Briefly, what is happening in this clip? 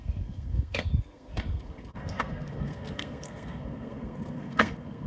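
Stunt scooter wheels rolling over rough concrete with a steady low rumble. A few sharp clacks and knocks come from the scooter's deck and wheels hitting the concrete.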